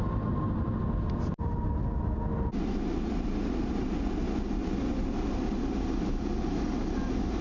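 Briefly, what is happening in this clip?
Car travelling at highway speed, heard from inside the car: a steady rush of road and wind noise.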